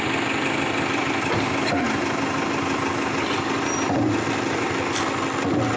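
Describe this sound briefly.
Vehicle engine idling steadily.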